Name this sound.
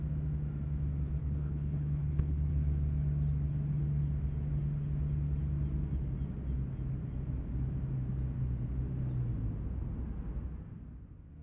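road traffic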